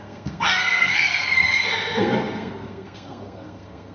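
A horse whinnying: one loud, high call of about a second and a half, starting about half a second in and dropping into a lower, shaky tail at its end.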